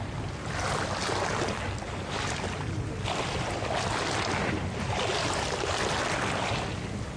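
Water lapping, swelling and easing every second or so over a low steady rumble.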